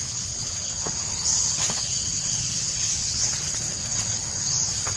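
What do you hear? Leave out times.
Cicadas buzzing steadily in a high band.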